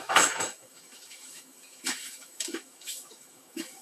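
A short rush of noise lasting under a second, then four light, separate clinks of kitchenware being handled.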